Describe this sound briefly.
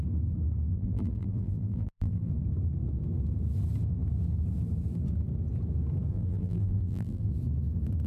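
Car driving, heard from inside the cabin: a steady low rumble of engine and road noise.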